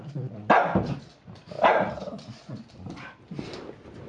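Pug barking: three sharp barks in the first two seconds, then another near the end.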